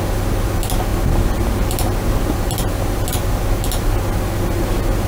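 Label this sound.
computer mouse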